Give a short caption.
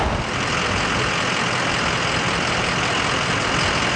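Steady street noise of traffic and running vehicle engines.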